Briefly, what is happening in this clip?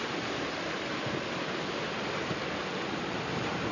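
Muddy pond water rushing and splashing around a Jeep Wrangler Rubicon as it wades through.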